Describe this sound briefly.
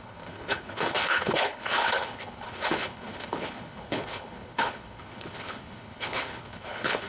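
Scattered light clicks and metal clinks of hand tools being handled.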